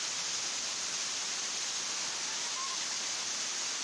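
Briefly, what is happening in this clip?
Steady rushing of a small waterfall: shallow creek water pouring over a low rock ledge and running fast over the stones below.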